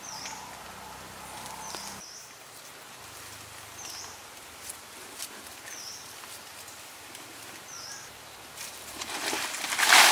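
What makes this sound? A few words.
footsteps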